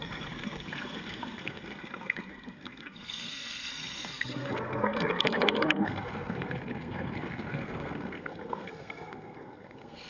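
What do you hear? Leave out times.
Scuba diver breathing through a regulator underwater.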